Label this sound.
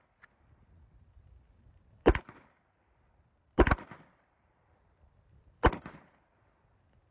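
handgun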